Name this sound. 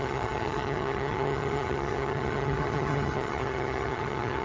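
hydraulic pump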